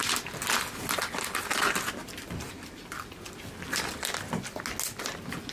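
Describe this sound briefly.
Kai Ken dogs biting and chewing hand-fed treats.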